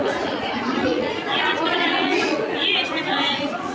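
Chatter of several people talking at once in a hall, with overlapping voices and a few higher-pitched voices standing out near the middle.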